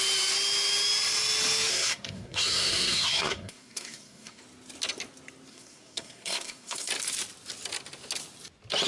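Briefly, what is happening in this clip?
Cordless drill working into a wooden frame.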